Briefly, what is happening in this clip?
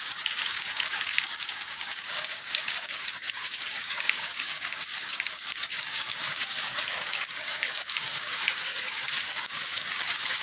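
Heavy tropical rain falling steadily, a dense even hiss of drops with many small ticks, mixed with the rush of runoff in a flooded canal.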